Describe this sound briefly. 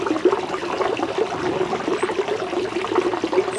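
Small pond waterfall, water falling and splashing steadily into the pond.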